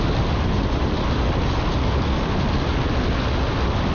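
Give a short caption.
Piper Warrior's engine and propeller running steadily on final approach, a constant drone with air noise and no change in level.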